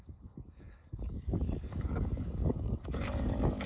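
Small gasoline engine of a power ice auger, pull-started: it catches about a second in and keeps running with a rapid low sputter.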